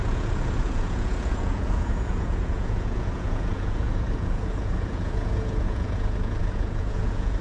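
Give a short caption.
City road traffic at an intersection: a steady low rumble of cars passing and idling.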